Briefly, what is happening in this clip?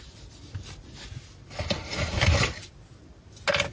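Rustling and scratching of wool yarn and a metal Tunisian crochet hook being worked by hand.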